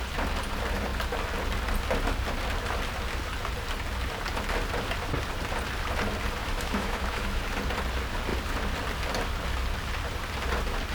Malvern Wells, Worcestershire, UK - Rain
Early on the morning of the longest day it rained after a long dry spell.
MixPre 6 II with 2 x Sennheiser MKH 8020s.